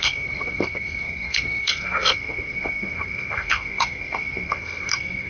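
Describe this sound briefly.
Close-miked mouth sounds of chewing a handful of rice and chicken curry: scattered sharp, wet smacks and clicks, about seven in all, over a faint constant high-pitched tone.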